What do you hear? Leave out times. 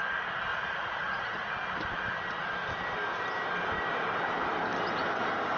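A passing vehicle.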